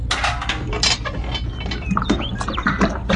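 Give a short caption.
Small bucket tapping and scraping as wet concrete mix is poured into miniature column forms.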